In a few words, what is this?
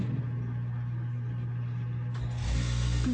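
cloth cutter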